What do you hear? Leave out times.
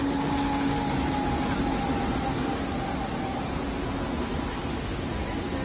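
Indian Railways WAP-7 electric locomotive hauling a passenger train past at low speed. Wheels and running gear rumble steadily on the rails, under a faint whine from the locomotive that slowly falls in pitch.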